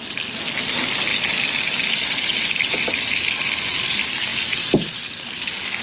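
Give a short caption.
Burgers frying in a pan, sizzling steadily and loudly.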